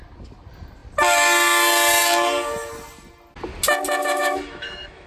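Diesel locomotive air horn sounding two blasts of several notes at once, the first longer and trailing off, the second shorter, over the low rumble of the approaching train.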